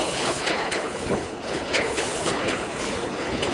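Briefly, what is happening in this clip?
An R142 subway train pulls into the station alongside the platform, its wheels clattering and squealing on the rails. A steady hum comes up in the later part as it slows toward a stop.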